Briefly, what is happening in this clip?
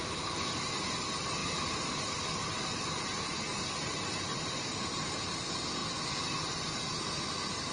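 Large sawmill band saw running steadily as a mango wood plank is fed through it, an even mechanical hiss and hum with faint steady tones.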